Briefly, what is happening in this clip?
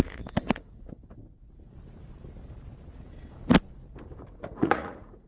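Cardboard retail box of a USB mini fridge being handled and turned over.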